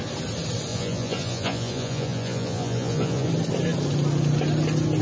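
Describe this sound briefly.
Vegetables sizzling in a large steel wok while a perforated metal spatula scrapes and stirs them.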